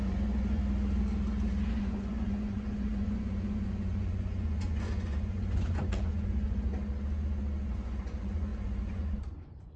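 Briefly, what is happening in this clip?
Chevrolet Colorado ZR2 Bison pickup's engine running at low revs in four-wheel-drive low range, no differentials locked, as the truck crawls up a steel articulation ramp, with a few short knocks.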